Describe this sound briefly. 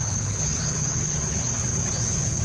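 Insects buzzing in one steady, high-pitched drone, over a steady low hum, with a few faint clicks.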